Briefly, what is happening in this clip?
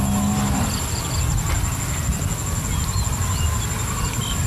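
Grassy field ambience: a steady high-pitched insect drone, scattered small bird chirps and a low rumble.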